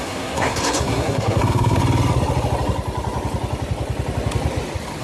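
Motorcycle engine running at low road speed, its exhaust beat swelling loudest about one and a half seconds in and then easing off. Near the end it cuts to the steady rush of a waterfall.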